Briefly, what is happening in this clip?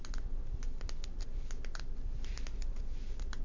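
Long fingernails tapping and scratching on a bumpy rock held close to the microphone: a quick, irregular run of small sharp clicks and scrapes, over a steady low hum.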